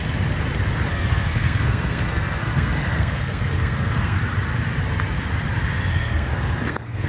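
Busy city street ambience: a steady mix of car and motorbike traffic running on the road beside the sidewalk, with the voices of a crowd of passers-by.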